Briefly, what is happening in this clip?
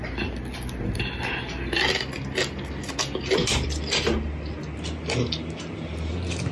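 Close-up eating sounds of a person chewing a mouthful of fried dried anchovies (dilis) and rice.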